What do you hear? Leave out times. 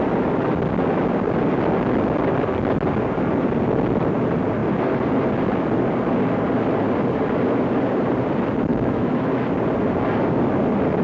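RAF search-and-rescue helicopter close by, a loud steady rotor and engine noise with wind on the microphone.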